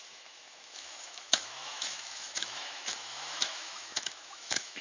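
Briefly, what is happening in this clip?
Long-handled hand tools chopping and scraping into dry forest floor and soil: irregular sharp strikes, about a dozen, with rustling and scraping of litter between them. This is the sound of a firebreak being cut down to bare mineral soil.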